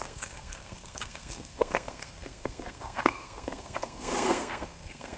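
A person biting into and chewing a mouthful of crab meat, faint wet smacks and small clicks scattered throughout. There is a short hiss about four and a half seconds in.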